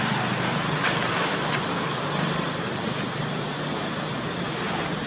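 Steady high-pitched insect drone, crickets or cicadas, over a faint hiss of forest ambience, with two short clicks about a second and nearly two seconds in.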